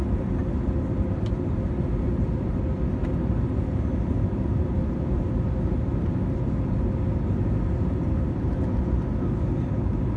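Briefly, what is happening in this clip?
Cabin noise of an Airbus A320neo climbing out after takeoff, heard inside the cabin over the wing: a steady, loud roar of the engines and rushing air, with a faint steady hum running through it.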